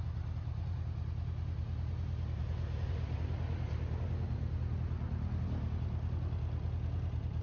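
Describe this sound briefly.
Honda VFR800F's 782 cc V4 engine idling steadily.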